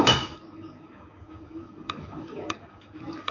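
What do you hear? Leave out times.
Pliers cutting and stripping electrical wire insulation.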